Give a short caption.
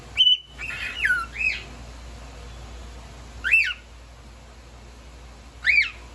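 Grey cockatiel giving short, shrill whistled calls that sweep sharply in pitch, some singly and some in quick runs of two to four. They come in about six bouts.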